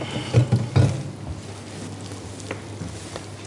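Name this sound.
frying food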